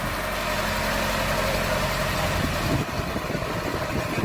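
Dump truck engine running while the hydraulic hoist tips the loaded bed up. About two and a half seconds in, the steady engine note gives way to an uneven low rumble.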